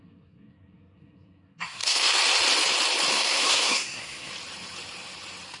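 Automatic scaffolding-crossbar welding machine's arc welding torches striking up about one and a half seconds in and welding with a loud, steady crackling hiss. The hiss drops to a quieter level partway through and cuts off shortly before the end.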